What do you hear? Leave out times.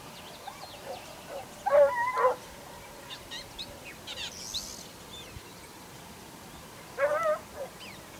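A pack of hunting hounds baying at a distance while working a hare's scent: wavering, drawn-out cries in three bouts.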